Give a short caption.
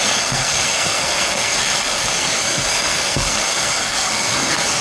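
Steady background hiss with a few faint, scattered snaps and clicks from a person walking through dry brush and grass.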